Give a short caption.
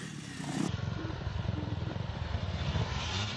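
Several motocross bike engines running at low speed.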